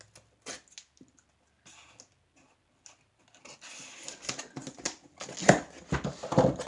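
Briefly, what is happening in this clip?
A scissors blade drawn along the packing-tape seam of a cardboard box, giving scattered small clicks and scrapes.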